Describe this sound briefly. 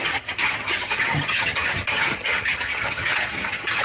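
Pigs munching chopped cabbage leaves: a steady run of quick crunching chews.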